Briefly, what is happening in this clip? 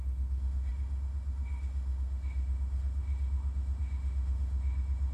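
Low, pulsing rumble of an approaching EMD GP40-2 diesel locomotive's turbocharged V16 engine, still out of sight down the line.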